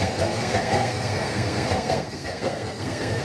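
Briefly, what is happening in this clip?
Electric train running past close by.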